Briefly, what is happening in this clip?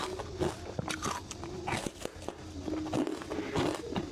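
Ice coated in matcha powder being bitten and chewed: a rapid, irregular run of sharp crunches and cracks.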